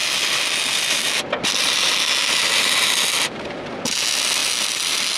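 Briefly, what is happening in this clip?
Electric arc welder crackling steadily as steel ripper shanks are welded to a heavy steel frame.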